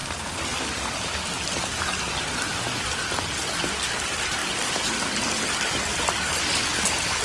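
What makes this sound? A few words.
river water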